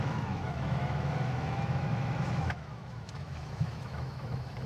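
Sailing yacht's inboard diesel engine running steadily, with the electric bow thruster whining over it until the thruster cuts off suddenly a little over halfway through.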